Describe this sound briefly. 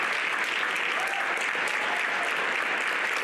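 Audience applauding steadily through a curtain call.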